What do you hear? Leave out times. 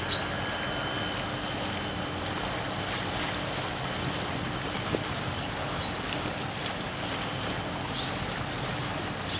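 Low, steady drone of ship engines as a large container ship passes close by, with wind noise on the microphone over it.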